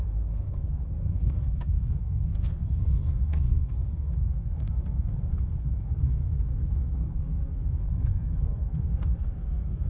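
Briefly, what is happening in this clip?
Car driving on a rough, patched road, heard from inside the cabin: a steady low rumble of tyres and running gear, with a few brief knocks scattered through.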